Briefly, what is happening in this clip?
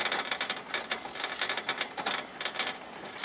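Hamster gnawing and clawing at wire cage bars: rapid metallic clicking and rattling in runs with short pauses.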